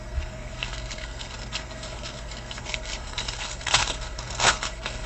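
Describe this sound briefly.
Trading cards and their plastic wrapping and sleeves being handled: light rustling, crinkling and small clicks that come in bunches.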